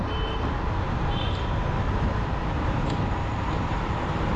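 Steady noise of riding a scooter through town traffic: wind rumble on the microphone mixed with motor and road noise. Two short high beeps come in the first two seconds.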